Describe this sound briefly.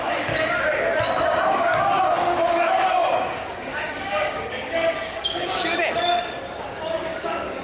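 Basketball bouncing on a hardwood gym floor during a game, with spectators' and players' voices throughout, all echoing in a large gymnasium.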